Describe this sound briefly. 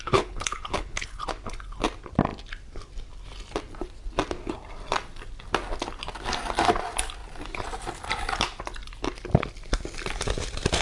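Close-miked crunching of passion-fruit ice being bitten and chewed: a dense, continuous run of sharp cracks and crackles.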